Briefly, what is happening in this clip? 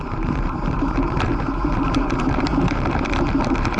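Mountain bike riding over a loose gravel track: steady crunch and rumble of the tyres on the stones, with the bike rattling in constant small clicks and wind buffeting the microphone.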